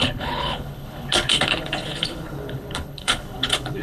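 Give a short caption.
Sharp clicks and clacks of the string clamps on a Yonex stringing machine being handled and set.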